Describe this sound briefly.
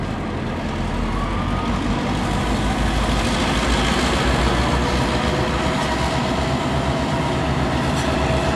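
Diesel-electric freight locomotives X45, G533 and T409 of an oil train approaching and passing at low speed: a deep engine rumble with whining tones that slowly rise and fall.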